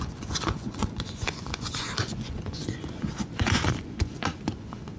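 Clear plastic Blu-ray case being handled while a disc is pried off its centre hub: scattered plastic clicks and rattles, with a sharp snap about two seconds in and a few more just before four seconds.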